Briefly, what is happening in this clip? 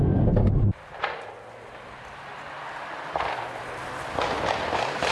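Toyota GR Yaris's turbocharged 1.6-litre three-cylinder with a Fujitsubo exhaust, driven hard. First it is heard from inside the cabin, revving up and down through the gears.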